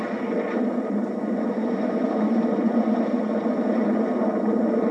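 Steady rumbling noise of an erupting volcano's lava fountain on a documentary soundtrack, played through a television speaker and recorded off the set, so it has little deep bass. It swells over the first second, then holds steady.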